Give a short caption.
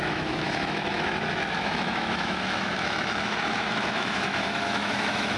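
A field of pure stock dirt-track race cars running at speed, their engines blending into a steady, continuous drone.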